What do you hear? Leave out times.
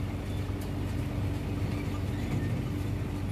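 Heavy machinery running steadily with a low, even hum.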